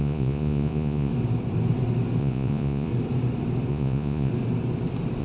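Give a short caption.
Steady road noise inside a car driving on a rain-soaked road: engine and tyres running through standing water.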